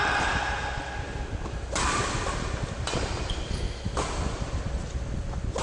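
Badminton rackets hitting a shuttlecock back and forth in a doubles rally: five sharp smacks about one to two seconds apart, each echoing briefly in the hall.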